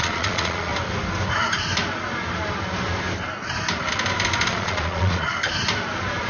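LaviBot 2 automatic cat litter box running its cleaning cycle: the electric motor whirs, wavering in pitch, as the rake panel sweeps through the litter, with scattered sharp clicks.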